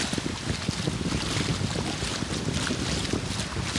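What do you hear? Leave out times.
Wind rumbling on the microphone over rushing, splashing water, heard aboard a small watercraft moving over shallow sea. The rumble swells and eases without stopping.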